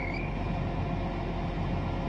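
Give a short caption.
Class 711 diesel multiple unit idling at the platform with a steady engine hum.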